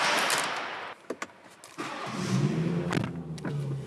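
A BMW's engine starting about two seconds in and settling into a steady idle. Before it come a rustle and a couple of short clicks as someone gets into the car.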